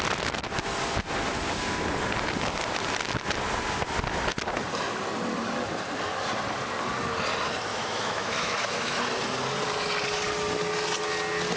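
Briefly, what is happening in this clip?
Yamaha 200 HPDI two-stroke V6 outboard driving a rigid inflatable boat at speed, with the rush of water and wind.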